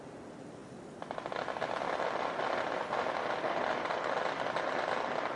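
A long string of firecrackers going off, starting suddenly about a second in and keeping up a dense, continuous crackle of rapid bangs.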